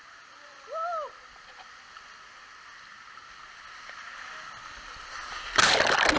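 Steady indoor swimming-pool water noise, with one short rising-and-falling voice call about a second in. Near the end comes a loud rush of splashing and churning water as the camera is plunged under the surface.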